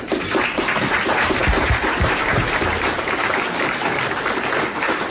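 An audience applauding: dense, steady clapping from a room full of people.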